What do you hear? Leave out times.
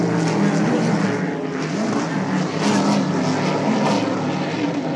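Racing powerboat engines droning steadily, several engine tones layered together.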